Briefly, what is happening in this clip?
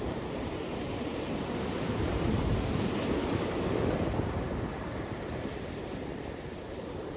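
Sea surf breaking and washing up a sandy beach.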